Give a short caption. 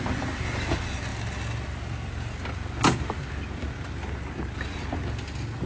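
Jeep Wrangler in four-wheel low crawling down a rocky rutted trail: a steady low engine rumble with tyres grinding over loose rock, punctuated by a few sharp knocks.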